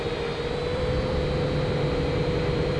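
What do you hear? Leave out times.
Small toy quadcopter's electric motors and propellers whirring without a break, their pitch wavering up and down as the throttle changes.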